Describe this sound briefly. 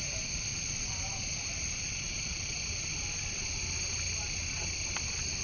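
Insect chorus.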